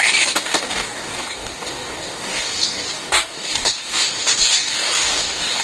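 Handling noise of a PVC pipe-cement can being worked at while its lid sticks: small clicks and clinks, a short rustle near the start, and two sharper knocks about three and three and a half seconds in.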